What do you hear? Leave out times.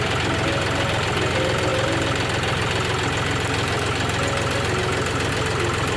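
Tractor's diesel engine running steadily, heard close up from on board the tractor.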